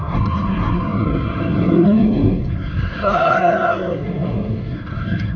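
Dodge Hellcat Redeye's supercharged HEMI V8 revving hard as the car slides sideways, heard from inside the car. The engine pitch climbs, then the tyres let out a wavering squeal about three seconds in.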